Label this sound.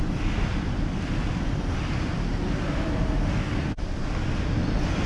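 microphone rubbing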